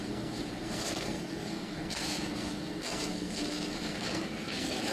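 Foam packing peanuts rustling and squeaking as a kitten shifts and digs among them in a plastic tub, with two sharp clicks about two and three seconds in.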